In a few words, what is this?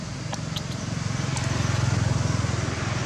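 vehicle engine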